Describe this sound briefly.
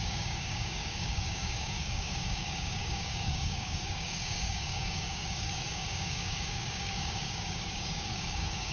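Boeing 737-700's CFM56-7B turbofan engines running at ground idle, a steady whine and hiss over a low rumble that does not change.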